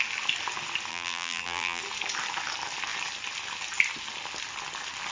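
Eggs frying in a nonstick pan: a steady sizzle full of small crackles, with one sharper pop about four seconds in.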